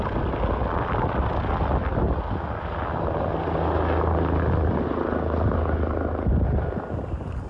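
Police helicopter flying low overhead, its rotor and turbine running steadily. It is loudest about halfway through and fades near the end.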